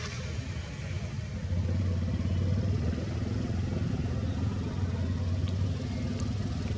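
An engine running steadily at a low, even pitch, over a constant background hiss.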